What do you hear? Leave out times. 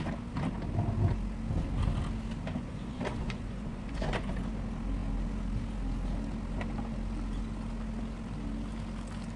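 A JCB 3DX backhoe loader's diesel engine running steadily under load as the backhoe bucket digs into landslide rock and mud, with a few sharp knocks of rock against the bucket.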